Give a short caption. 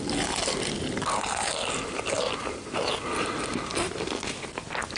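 Close-miked eating sounds: a person biting and chewing crunchy food, with irregular wet smacks and crackles.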